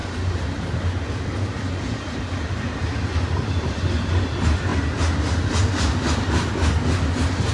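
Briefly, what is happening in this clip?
Double-stack intermodal well cars rolling past on the main line.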